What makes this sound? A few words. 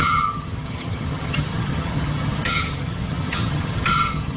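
hammer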